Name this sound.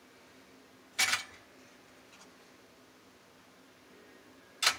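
toaster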